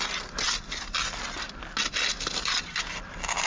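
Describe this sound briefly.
Digging through dirt and dump debris: a string of irregular scraping and crunching strokes.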